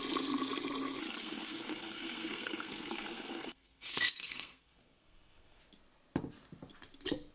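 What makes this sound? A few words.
pouring liquid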